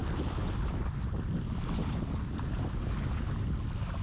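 Wind buffeting the microphone, a steady rumbling noise.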